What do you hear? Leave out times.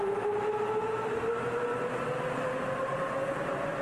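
Sapporo Municipal Subway 9000 series train accelerating out of the station, its traction motors whining in several tones that rise steadily in pitch as it gathers speed, over loud running noise.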